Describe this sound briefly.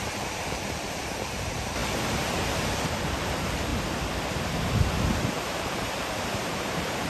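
Steady rain falling, a dense even hiss.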